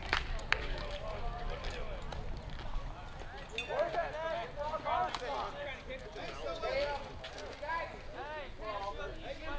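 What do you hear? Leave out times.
Players and spectators shouting and calling out across an open baseball field, starting with a held yell.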